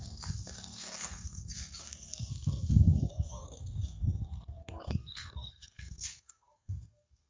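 A long pole scraped and dragged through loose soil and dry leaf litter to open a sowing row, with scratchy rustling over a low rumble and a heavier thud about two and a half seconds in.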